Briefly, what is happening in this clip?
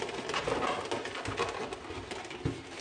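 Inflated latex balloons squeaking and rubbing against each other and against the hands as a twisted balloon bow is adjusted, with irregular short squeaks and a few soft knocks.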